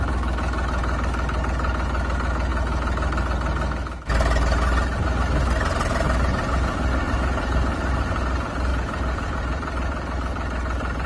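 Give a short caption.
An engine running steadily with a deep hum.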